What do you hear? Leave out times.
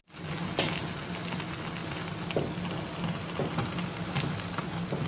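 Apple slices simmering in sugar syrup in a pan, a faint steady bubbling with a few small clicks.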